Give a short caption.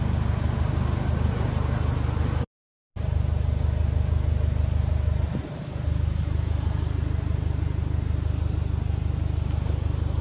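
Subaru Impreza WRX STI (GVB) 2.0-litre turbocharged flat-four idling steadily through an aftermarket BLITZ exhaust: a low, even drone.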